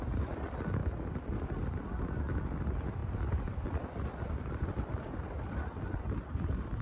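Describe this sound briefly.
Steady road and wind noise of a car driving, rumbling most at the low end, with no separate events standing out.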